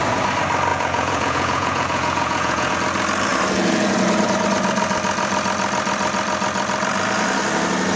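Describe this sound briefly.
2002 Dodge Ram's 5.9 L 24-valve Cummins inline-six turbo diesel idling steadily.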